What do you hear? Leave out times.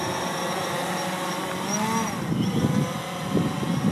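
Multirotor camera drone's propellers and motors humming with a steady high whine.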